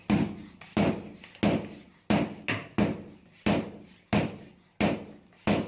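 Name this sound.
stick strikes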